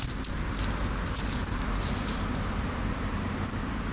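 A steady low rumble of wind on the microphone, with scattered short crackles and rustles of grass and soil being handled by hand.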